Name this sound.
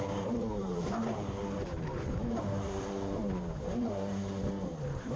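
jet ski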